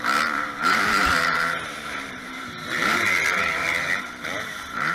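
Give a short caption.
Dirt bike engine being ridden hard.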